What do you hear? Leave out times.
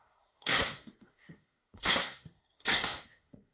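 Pneumatic 18-gauge narrow-crown stapler shooting 1-inch staples into a plywood cabinet side.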